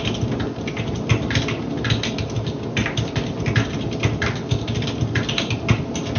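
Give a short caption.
Continuous typing on a Tecware Phantom 87 tenkeyless mechanical keyboard fitted with Outemu silent tactile switches (Blue ICE housings, 85 g SPRiT springs): a dense run of irregular key presses.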